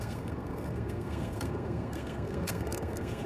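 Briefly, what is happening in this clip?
Plastic laptop screen bezel being pulled off by hand.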